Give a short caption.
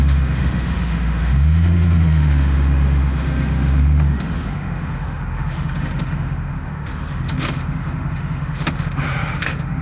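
Land Rover Discovery 2's engine, heard from inside the cabin, rising and falling in pitch several times as throttle is fed over rough wet ground, with a few sharp knocks.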